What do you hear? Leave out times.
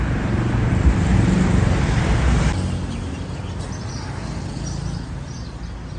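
Outdoor wind buffeting the microphone with road traffic noise.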